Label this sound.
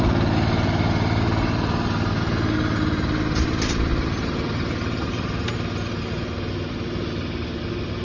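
roller engine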